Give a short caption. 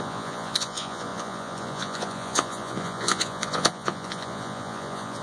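Small sharp clicks and taps of a Microsoft 535 phone's mainboard and plastic frame being handled, as the board is picked up off a wooden bench and fitted into the frame, over a steady faint hiss.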